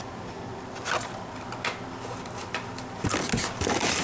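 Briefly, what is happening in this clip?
Handling of blister-carded Hot Wheels cars.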